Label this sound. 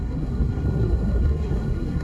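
car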